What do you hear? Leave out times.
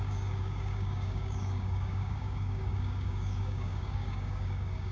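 Tractor engine running steadily under load while pulling a disc plough, a constant low hum.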